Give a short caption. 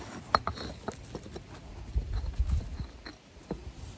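Fire bricks being set in place by hand and knocking against one another.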